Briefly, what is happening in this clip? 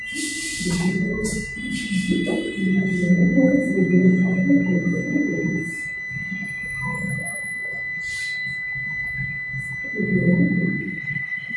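Indistinct voices talking in several short stretches, with a steady high-pitched whine underneath.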